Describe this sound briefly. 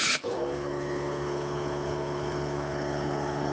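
Self-cleaning cycle of a Kotrzewa Platinum Bio 16 kW pellet burner.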